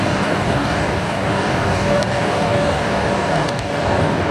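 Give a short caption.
Motorcycle engine running steadily at cruising speed, mixed with constant wind and road noise on the onboard microphone.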